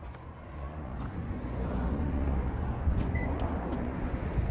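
Low rumble of a motor vehicle with road traffic noise, growing louder about a second in and then holding steady.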